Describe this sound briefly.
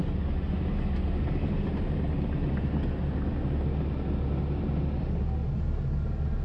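Diesel engine of a Volvo EC220DL hydraulic excavator running steadily, heard from inside its cab; the engine note shifts slightly a few times.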